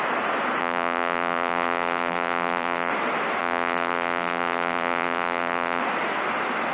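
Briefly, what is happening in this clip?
Steady rain hitting a roof, an even, unbroken hiss of drops with no single hits standing out.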